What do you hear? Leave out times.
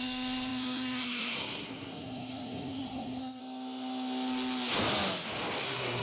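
Car engine revving and running hard as the car accelerates down a gravel road.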